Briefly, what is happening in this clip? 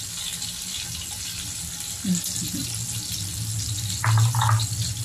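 Pork belly sizzling in a stovetop grill pan: a steady hiss of frying fat.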